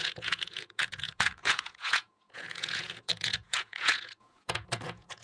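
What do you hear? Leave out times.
Small neodymium magnetic balls clicking and snapping together, with rattling scrapes as strands of balls are rolled and pressed into shape. The sound comes in irregular bursts of rapid clicks with short pauses between.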